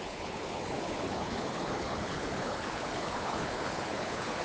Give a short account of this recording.
Breaking waves (waist high surf) and spume early AM, sand beach, Silver Strand, Coronado CA. Recorded Zoom H2N with wind cover, WAVE.